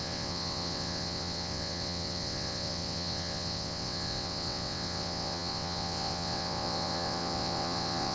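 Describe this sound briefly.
Crickets chirping in a steady, unbroken high trill, with a faint low hum underneath.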